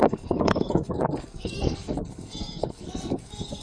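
Young children's high-pitched, wavering squeals, a few short ones in the second half, with wind buffeting the microphone in the first second or so.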